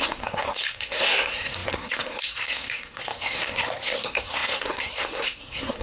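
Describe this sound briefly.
Close-up chewing of a crispy fried honey chicken drumstick: crunchy bites and wet, smacking mouth sounds.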